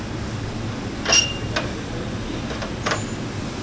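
Short metallic clicks as a mechanical pump seal is pushed onto its shaft adapter with a socket. There are three or four clicks, the loudest about one and a half seconds in with a brief ring, over a steady background hum.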